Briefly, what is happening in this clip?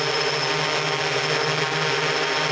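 Multirotor octocopter's eight electric motors and propellers droning steadily in a hover, heard from the camera carried on the craft itself: a loud chord of steady tones topped by a high whine.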